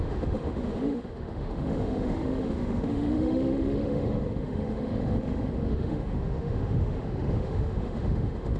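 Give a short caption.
KTM 250 EXC-F dirt bike's single-cylinder four-stroke engine under riding load, its pitch climbing and dropping repeatedly as the throttle is opened and gears change.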